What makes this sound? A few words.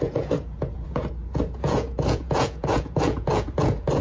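marker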